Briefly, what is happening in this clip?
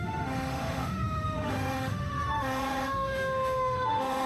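Parade fire apparatus approaching: a low engine rumble.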